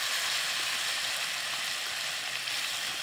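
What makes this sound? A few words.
knife chopping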